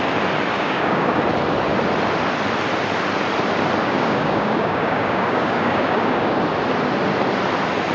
Radio noise and static
I've scanned the radio frequencies with an old radio and recorded with my Tascam DR-05 via the headphone jack. You can hear some weird looping patterns and sound fragments from random radio stations.
buzz, random